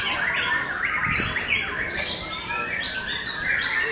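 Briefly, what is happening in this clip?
Several white-rumped shamas singing over one another: a dense, unbroken stream of overlapping whistles, chirps and quick gliding notes.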